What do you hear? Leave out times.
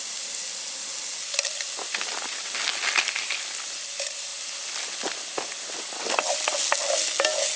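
Food frying in a hot pan with a steady sizzle.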